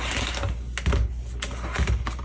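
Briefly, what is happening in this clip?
A wooden spoon scraping cooked rice out of a thin plastic instant-rice tray into a glass bowl: irregular scrapes, taps and clicks, with the plastic tray crinkling.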